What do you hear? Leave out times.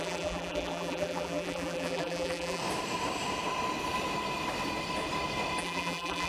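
R62A subway train on the 7 line running into an underground station and slowing: a steady rumble.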